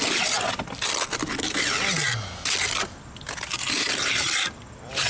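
Small hand trowel scraping a thin coat of wet cement onto a concrete foundation wall, in about five strokes of roughly half a second to a second each.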